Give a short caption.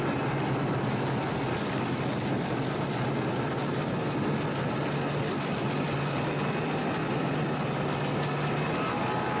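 Two-stroke snowmobile engine running at a steady cruising speed, heard from on board the moving sled, with a constant low drone over the rush of track and wind noise.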